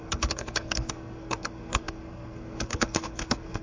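Typing on a computer keyboard: runs of quick keystrokes with short pauses between them, over a faint steady hum.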